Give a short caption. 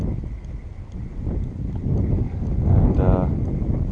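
Wind buffeting the microphone in gusts.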